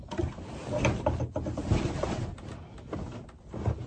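Quilt layers rustling and sliding across the sewing machine bed as they are turned by hand, with a few faint clicks.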